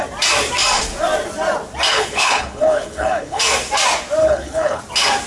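A festival crowd chanting a two-beat call in unison, repeated about every second and a half, with low thuds in the same rhythm.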